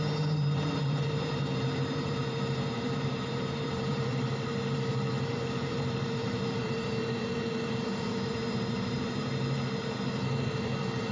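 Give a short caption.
Ship's deck crane machinery running with a steady hum and a constant mid-pitched whine.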